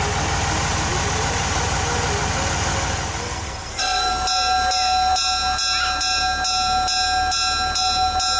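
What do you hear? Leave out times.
Small diesel switcher locomotive idling with a low steady engine rumble.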